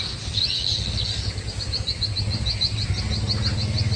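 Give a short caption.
Outdoor chorus of birds chirping and insects trilling in rapid pulses, over a low steady rumble.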